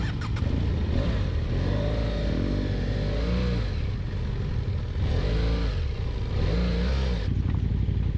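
BMW F800 parallel-twin motorcycle engine under throttle at low speed off-road, the revs rising and falling several times.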